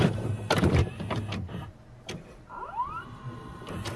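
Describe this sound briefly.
A VCR loading and playing a tape.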